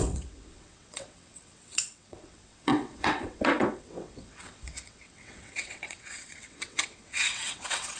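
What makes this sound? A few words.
scissors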